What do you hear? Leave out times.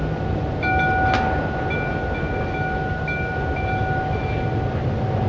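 Several steady, chime-like tones held at fixed pitches, cutting in and out over a low hum.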